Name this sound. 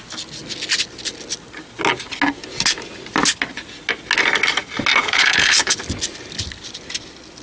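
primer tray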